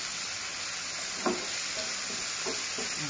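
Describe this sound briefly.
Chopped onions sizzling steadily in oil in a non-stick frying pan as they are sautéed.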